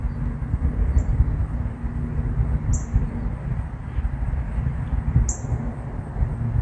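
Low, steady outdoor background rumble with two brief high bird chirps a few seconds apart, and a single sharp click near the end.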